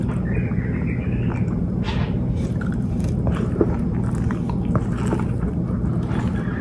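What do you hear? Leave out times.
Close, faint eating sounds: a person biting into and chewing a soft protein wrap filled with bologna, cheese and asparagus, with scattered small wet clicks and smacks of the mouth.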